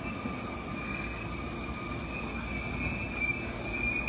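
Sotetsu 20000 series electric train arriving at a platform and slowing to a stop: a steady high whine over a low rumble of wheels on rail, the rumble growing toward the end.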